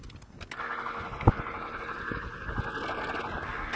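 Precision Matthews PM-1127 metal lathe running under power with a steady motor and gear-train whine during a spring pass while single-point cutting a metric thread. The running sound drops out briefly at the start and picks up again under a second in, with one sharp click about one and a half seconds in.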